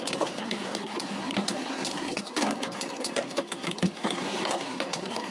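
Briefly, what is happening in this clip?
Hailstones hitting a car's body: a dense, irregular run of sharp hits on the metal.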